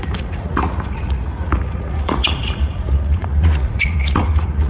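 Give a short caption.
Tennis ball struck by racquets and bouncing on a hard court during a rally.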